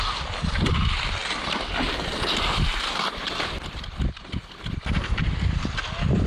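Cross-country skis swishing along a groomed classic track, in a rhythm of about one stride a second, with a few short clicks from the poles.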